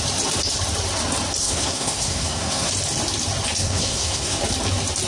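Potato bonda deep-frying in hot oil in a kadai: a steady sizzle with scattered small crackles and pops.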